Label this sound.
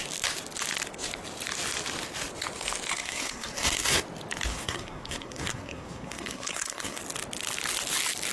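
gauze wrapper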